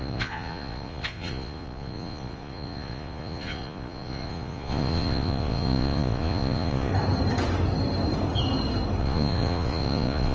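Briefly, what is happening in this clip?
Metal-cutting machinery running with a steady high-pitched whine over a low rumble.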